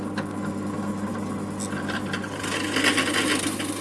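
Drill press running with an adjustable circle cutter boring a 65 mm hole in a wooden board. A steady motor hum starts suddenly, with the cutter scraping through the wood, and the scraping grows harsher in the last second or so as the cutter bites deeper.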